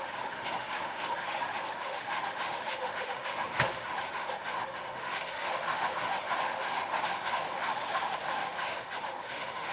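Small coil-spring hand whisk beaten fast through a yeast, sugar, warm water and oil mixture in a plastic basin, making a steady rapid clatter and swish as the yeast and sugar dissolve. A single sharp knock comes a little over three seconds in.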